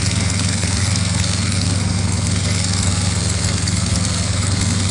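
Yakovlev Yak-52's nine-cylinder Vedeneyev M-14P radial engine running steadily with the propeller turning, with a loud, even, rapid pulsing beat.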